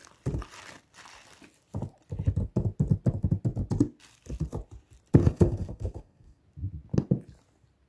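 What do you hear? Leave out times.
Paper tissue being crumpled and handled close to the microphone.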